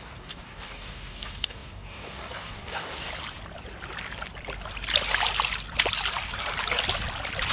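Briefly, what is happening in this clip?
Wind rumbling on the microphone over river water lapping, with a smallmouth bass splashing at the surface.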